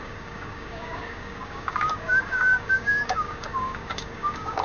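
A short run of whistled notes that step up and down in pitch, starting about two seconds in. Scattered sharp clicks come from the tyre inflator's air hose and power cable being handled and uncoiled.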